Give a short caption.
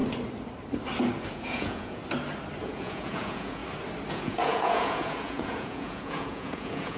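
Automatic bottle capping machine running: a steady mechanical noise from the conveyor and clamp-belt motors.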